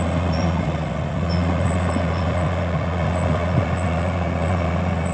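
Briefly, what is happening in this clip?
Shantui DH13 crawler bulldozer's diesel engine running steadily under load as it pushes soil with its blade; the engine note dips briefly a couple of times.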